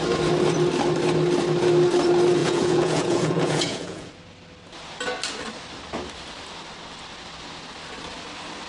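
Electric vegetable slicer motor running steadily as it slices onions, then switching off with a click a little before halfway. A couple of metal clanks follow from a stainless steel pan being handled.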